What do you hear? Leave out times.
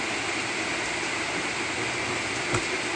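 Kitchen knife striking a wooden chopping board while cutting raw meat.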